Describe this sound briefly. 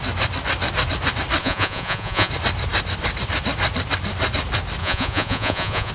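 The small wood-saw blade of a Victorinox Handyman pocket knife sawing a notch into a freshly cut hazel stick.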